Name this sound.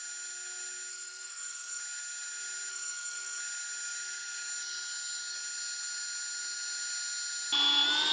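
air pump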